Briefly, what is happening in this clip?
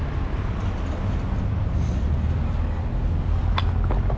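Steady low rumble of wind on a GoPro's microphone and tyre noise from a bicycle rolling over paving, with street traffic.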